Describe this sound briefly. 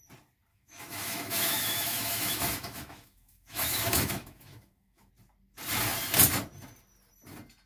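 Cordless drill spinning a hole saw as it cuts up through the bus's metal roof, in three bursts.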